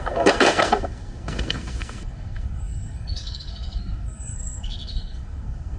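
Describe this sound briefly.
Small birds chirping and whistling on and off in short high calls, over a steady low rumble.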